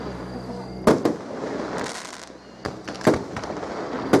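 Aerial fireworks shells bursting in a quick series of four or five sharp bangs, the loudest about a second in, over a steady crackle and a brief high hiss.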